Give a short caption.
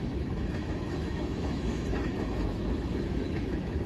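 Freight cars of a mixed freight train, covered hoppers and tank cars, rolling past at close range: a steady rumble of steel wheels on the rails.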